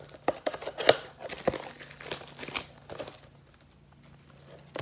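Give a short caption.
Empty trading-card pack wrappers being crumpled and gathered up.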